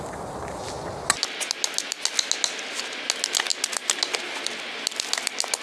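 Small Gränsfors hatchet chipping the bark off an upright birch log with quick light strokes: a fast series of sharp taps, several a second, starting about a second in, with a brief pause around the middle.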